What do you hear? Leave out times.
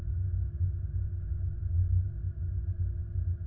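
Airbus A330-200 rolling out on the runway after landing, heard from the flight deck.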